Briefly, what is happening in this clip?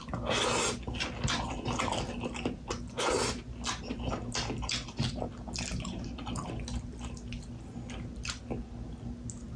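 Close-miked eating by hand: chewing and lip smacking of rice and pork, with many small wet mouth clicks and a few longer, louder mouth noises.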